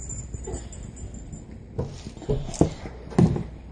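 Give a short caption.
Scattered light knocks, clicks and rattles of a plastic doorknob safety cover and the door as a toddler grabs and turns them.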